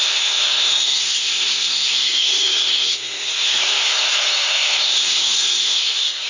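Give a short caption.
High-speed rotary tool with an abrasive cut-off wheel cutting through 3/16-inch steel bar: loud grinding in long runs, the motor whining up to speed at each start.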